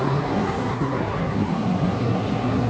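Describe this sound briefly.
Vintage Lisbon Remodelado tram running along street rails, its wheels and running gear rumbling over steady city traffic noise.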